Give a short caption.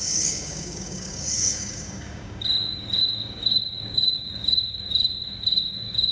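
Recorded insect calls played back by a museum sound exhibit.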